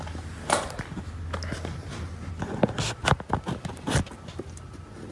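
An irregular string of clicks and knocks from the phone being handled and set down and the engine block being turned over on its engine stand, over a steady low hum.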